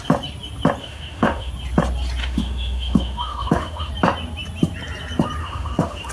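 A steady beat of sharp knocks, a little under two a second, with a faint high steady tone behind it.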